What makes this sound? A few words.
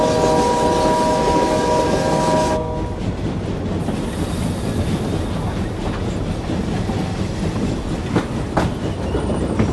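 steam locomotive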